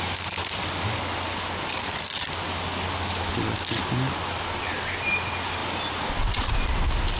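Wood campfire crackling with scattered sharp pops over a quiet hiss. A low rumble comes in about six and a half seconds in.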